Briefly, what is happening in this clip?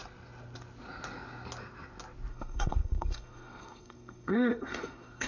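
Close-miked eating sounds: scattered sharp clicks and smacks from chewing and utensils on dishes.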